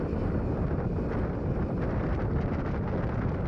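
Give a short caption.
Steady wind rumble buffeting the microphone of a camera riding along on a moving motorbike, with the motorbike's engine and road noise mixed in underneath.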